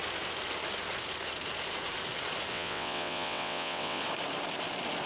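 Heavy rain hitting a car's windshield and roof, heard from inside the cabin, getting heavier about two and a half seconds in.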